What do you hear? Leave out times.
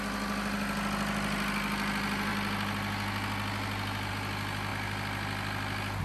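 Tata 407 four-cylinder diesel engine of a 25 kVA open generator set running steadily at a constant speed.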